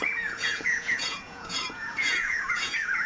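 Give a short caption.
Cleaver chopping vegetables (tomato and carrot) on a wooden chopping block: scattered single chops.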